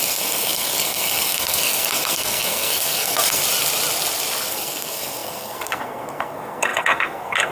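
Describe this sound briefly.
Bacon sizzling and popping in a non-stick frying pan on a portable gas stove.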